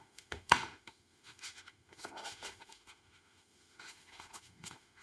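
A hardcover picture book being handled and its front cover opened: a sharp tap or click about half a second in, then soft paper and cover rustling and rubbing as the book is opened and pages turned.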